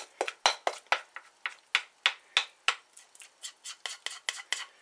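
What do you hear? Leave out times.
A spatula scraping and knocking against a mixing bowl as sticky bread dough is scraped out into a metal baking pan.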